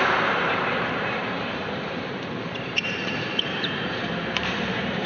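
Spectators' applause and crowd chatter in a large hall, dying away. From about three seconds in, a few sharp taps and short high squeaks come from the players' shoes on the badminton court as they set up for the next serve.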